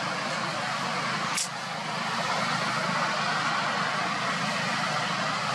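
Steady outdoor background noise, an even rush, broken once by a single sharp click about one and a half seconds in.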